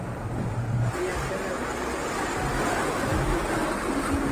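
Vehicles driving through deep floodwater: water surging and splashing against the wheels, over a low engine hum. The rush of water gets louder about a second in.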